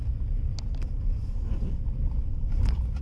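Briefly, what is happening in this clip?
Steady low rumble of a car driving slowly over a rough gravel road, heard from inside the cabin, with scattered small knocks and rattles from the bumps and stones.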